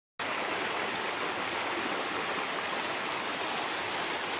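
River water rushing steadily, cutting in abruptly about half a second in.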